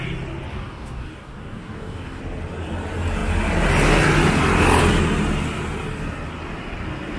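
A motor vehicle passing close by: its engine and road noise swell to a peak about halfway through and fade, and another approaches near the end.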